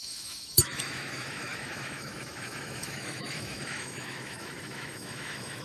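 Handheld butane torch clicked on about half a second in, then its flame hissing steadily as it is passed over wet acrylic paint.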